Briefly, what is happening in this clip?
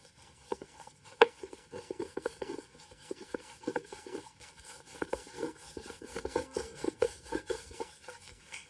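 A long, thin wooden rolling pin rolling dough out on a wooden board: irregular wooden clacks and knocks as the pin is rolled and shifted, with the rub of the pin over the dough.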